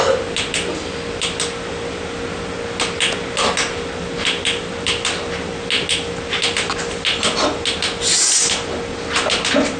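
Scattered sharp clicks at an uneven pace, with a short louder hiss about eight and a half seconds in.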